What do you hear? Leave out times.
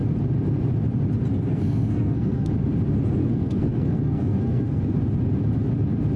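Steady low cabin roar inside an Airbus A350-900 climbing after takeoff: the drone of its Rolls-Royce Trent XWB engines and the airflow over the fuselage, even and unbroken.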